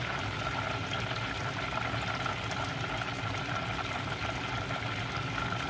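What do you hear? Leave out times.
Chicken frying in hot oil in a pan under a mesh splatter screen: a steady sizzling, with a constant low hum and a thin steady whine underneath.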